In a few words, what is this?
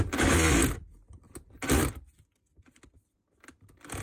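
rotary hammer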